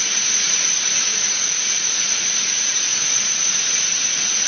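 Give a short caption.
Steady hiss with a thin high whine over it, unchanging throughout.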